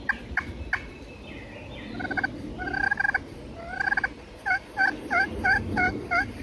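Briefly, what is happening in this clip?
Turkey pot call worked with a striker, imitating a hen.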